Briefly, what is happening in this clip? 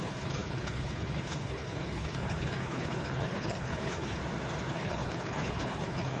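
Steady road and engine noise inside the cabin of a car driving at speed: an even low rumble of tyres and engine, with no sharp events.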